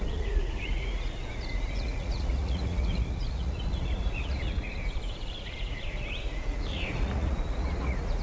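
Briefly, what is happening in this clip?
Low rumble of wind on the microphone.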